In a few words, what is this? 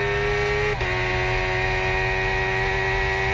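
motorcycle engine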